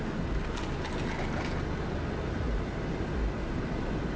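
Loud, steady vehicle rumble with scattered sharp clicks and rattles.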